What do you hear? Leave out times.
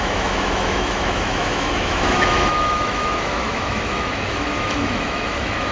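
Steady low rumble of a covered railway station concourse, with train and hall noise and no speech.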